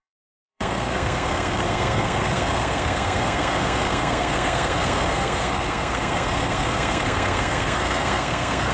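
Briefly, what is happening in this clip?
Fire apparatus engine running steadily at close range, a loud, even mechanical noise with a low hum underneath.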